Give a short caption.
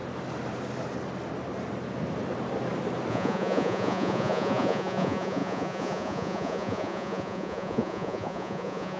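Rough surf and choppy water breaking, with wind buffeting the microphone and a low, steady hum of outboard engines from boats running through the chop.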